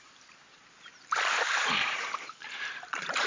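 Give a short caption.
Shallow muddy water splashing as bare hands grab at catfish thrashing at the surface.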